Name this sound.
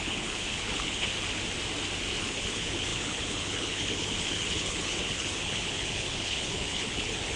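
flowing water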